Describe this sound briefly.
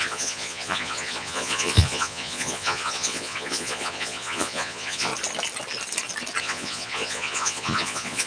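Battered chicken deep-frying in a large cast iron pan of hot oil.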